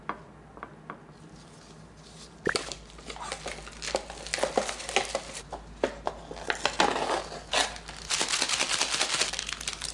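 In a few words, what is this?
water pouring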